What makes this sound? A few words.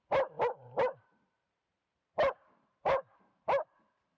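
dog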